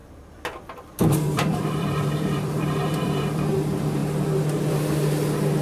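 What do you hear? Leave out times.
Old Maytag top-load agitator washer starting a wash load: a few clicks.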